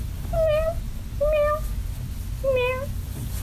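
Toy kitten meowing three short times, about a second apart.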